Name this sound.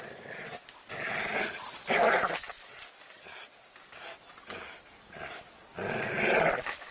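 dog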